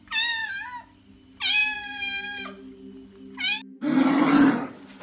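Domestic cat meowing three times, the last call short, followed by two loud, harsh growls near the end.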